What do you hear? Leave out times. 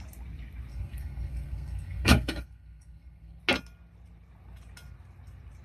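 A drill bit knocking and scraping against a thin sheet-metal panel: about ten sharp, irregular clicks and taps over a low steady hum.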